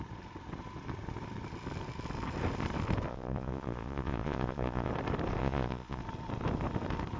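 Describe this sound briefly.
Royal Enfield motorcycle engine running as the bike pulls away and gathers speed, growing louder as it goes.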